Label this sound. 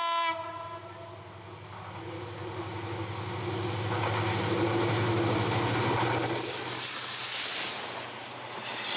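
train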